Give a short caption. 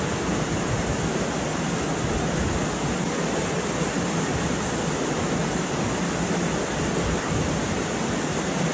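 River rapids rushing steadily close by.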